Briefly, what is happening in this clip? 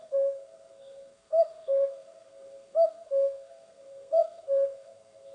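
Common cuckoo calling its two-note "cu-coo".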